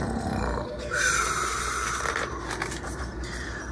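A woman making low, breathy growling snores to voice the sleeping dragon. A single soft click from handling the book's pages comes a little after two seconds in.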